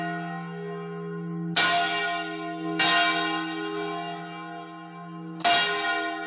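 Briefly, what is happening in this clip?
The Purísima church bell, cast in 2000, swinging full circle on its wooden yoke (Valencian 'vol' ringing) and struck by its clapper.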